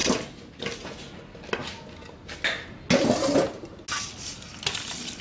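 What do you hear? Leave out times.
Stainless steel tongs clattering and scraping against a stainless steel colander in quick, irregular knocks, with a few short metallic rings, as fried garlic is scraped out onto a plate.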